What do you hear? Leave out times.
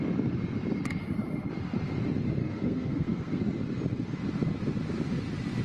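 Airbus A321neo jet airliner landing and rolling out on the runway: a steady low jet rumble from its turbofan engines, with a faint high whine over it.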